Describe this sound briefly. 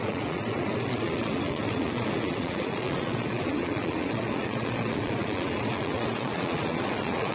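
Rain-swollen river in heavy flow, its muddy water running fast and churning white along a concrete bank: a steady, even rush of water.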